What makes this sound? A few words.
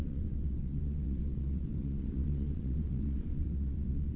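rumble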